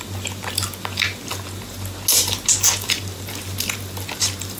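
Close-up eating sounds: a man biting and chewing a piece of chicken held in his fingers, with scattered small crunchy clicks, the sharpest about two and a half seconds in. A faint steady low hum runs underneath.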